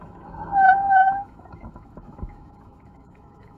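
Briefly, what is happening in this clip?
Drip coffee maker brewing.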